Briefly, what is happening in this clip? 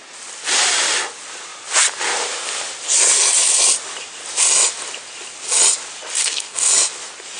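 A man eating ramen noodles close to the microphone.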